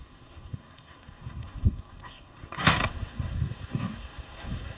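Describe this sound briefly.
Hoofbeats of a young Quarter Horse filly jogging and loping under saddle on soft arena dirt: soft, irregular low thuds.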